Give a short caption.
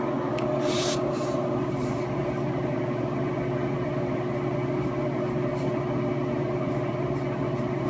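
Steady mechanical hum with a few held tones, with a few faint ticks now and then.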